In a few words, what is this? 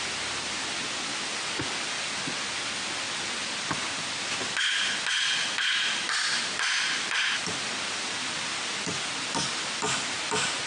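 hammering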